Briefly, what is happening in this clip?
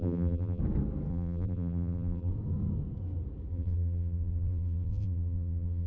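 Aston Martin Vantage's 4.0-litre twin-turbo V8 driving.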